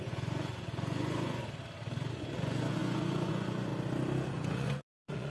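Honda PCX scooter's single-cylinder four-stroke engine running as it pulls away over grass, its pitch rising and falling with the throttle. There is a short dropout near the end.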